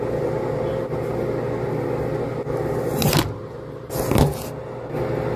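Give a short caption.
Steady electric hum of a bathroom ventilation fan.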